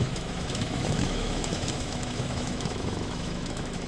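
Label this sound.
vehicle engine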